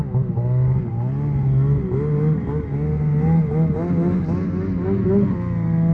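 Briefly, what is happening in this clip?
Ski-Doo Freeride snowmobile's two-stroke engine idling.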